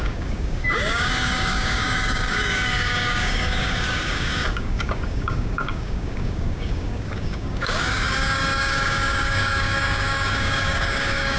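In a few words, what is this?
cordless drill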